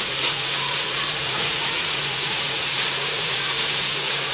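Steady hissing of pots cooking over a lit gas stove, with a low steady hum underneath.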